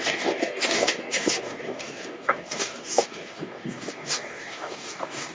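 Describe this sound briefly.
Heavy plastic bag rustling and crinkling in irregular crackles as it is bunched and folded down into a cardboard box.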